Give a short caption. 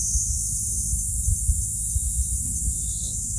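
Outdoor ambience: a steady high-pitched hiss over a low, uneven rumble.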